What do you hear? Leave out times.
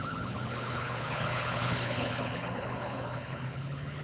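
Land Rover Discovery 2 engine running under load as the 4x4 pushes and spins its tyres through deep snow.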